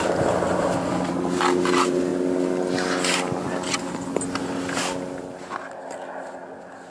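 Shovel blade cutting and scraping through wet sand and mud in a clam bed: several short scrapes over the first five seconds, then quieter. A steady low engine-like hum runs underneath.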